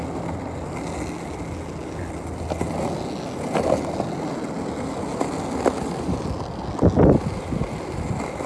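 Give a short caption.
Skateboard rolling.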